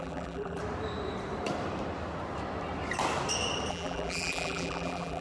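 Badminton rackets striking a shuttlecock in a rally: sharp cracks about a second and a half apart, the loudest about halfway through. Shoes squeak briefly on the court floor between the hits.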